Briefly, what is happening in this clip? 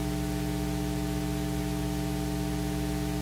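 Steady electrical hum with several constant tones over a hiss of static, unchanging throughout, typical of mains hum and noise in the recording or sound system.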